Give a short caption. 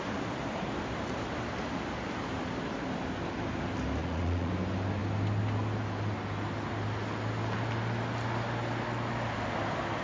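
Steady road traffic: motor vehicles passing on a busy road.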